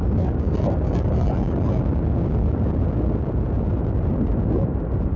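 Wind buffeting the microphone over the running of a Yamaha Aerox scooter cruising at a steady road speed of about 55 km/h, a dense steady rumble with no letting up.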